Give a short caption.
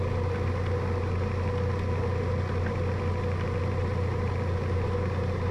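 Steady buzzy test tone of a sawtooth wave from an audio function generator kit, heard faintly from headphones over a low steady hum.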